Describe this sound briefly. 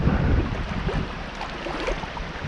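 River water running.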